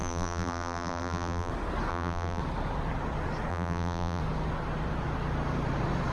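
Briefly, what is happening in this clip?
Car driving along a city street: a steady low engine hum under tyre and road noise.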